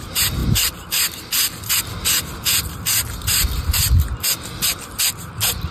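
Wire bristles of a pipe-cleaning brush scouring the outside end of a copper pipe, twisted back and forth in quick, even strokes, about three scratchy rasps a second. A couple of duller bumps come about half a second in and past the middle.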